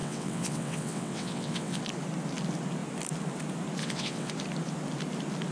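Fox squirrel chewing dry corn kernels and picking through a pile of seed on concrete, making irregular small crisp crunches and ticks, with one sharper click about three seconds in. A steady low hum runs underneath.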